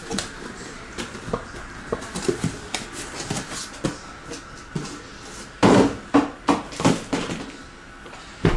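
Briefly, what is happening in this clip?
Cardboard hobby boxes being handled: scraping and rustling as they are slid out of a cardboard shipping case, with a few sharp knocks as boxes are set down.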